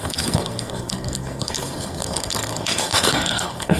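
Cardboard takeaway food box being handled, its lid flaps lifted and folded: scattered rustles and small clicks, the sharpest about three seconds in.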